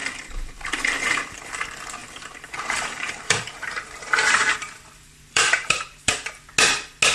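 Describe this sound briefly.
Pomegranate arils rustling as they are poured from a plastic cup into a juicer's hopper, in several pours.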